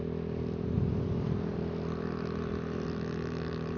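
Yamaha NMAX 155 scooter's single-cylinder engine running steadily at cruising speed, with road and traffic noise around it. A brief low rumble swells about a second in.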